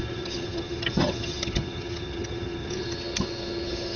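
Small DC hobby motor running steadily on AA batteries with a faint even whine, and a few sharp clicks of alligator clips and wires being handled, the loudest a little over three seconds in.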